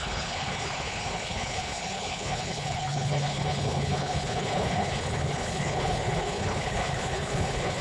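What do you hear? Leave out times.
A large aircraft's engines running loudly, with several steady whining tones over a dense rush.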